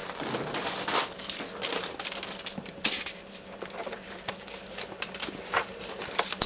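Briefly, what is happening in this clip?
Irregular taps, scuffs and rustling: a bit of paper on a string skittering over a tiled floor as kittens bat at it and scamper after it.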